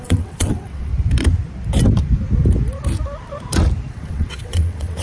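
Fillet knife cutting along a triggerfish's belly through its very tough, scaly skin: a run of irregular crunching clicks and scrapes.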